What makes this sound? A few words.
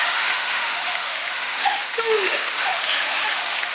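crowd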